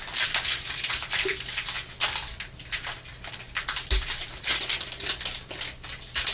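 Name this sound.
card pack wrapper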